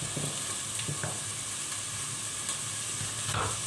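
A kitchen knife cutting carrots on a plastic cutting board: three sharp knocks of the blade on the board, the loudest near the end, over a steady background hiss.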